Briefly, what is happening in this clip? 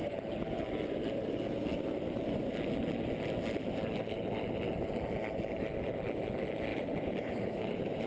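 A steady, loud low roar.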